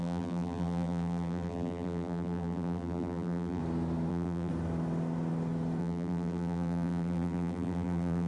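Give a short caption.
Cessna Skyhawk's single piston engine and propeller running at climb power after takeoff: a steady drone heard inside the cabin.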